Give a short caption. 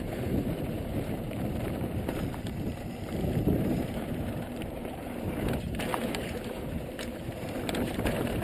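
A mountain bike riding over a rocky dirt trail. Its frame and parts rattle and clatter in sharp, irregular clicks over the bumps, while the tyres rumble on the ground.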